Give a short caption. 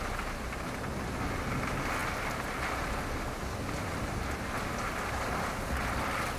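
Thunderstorm.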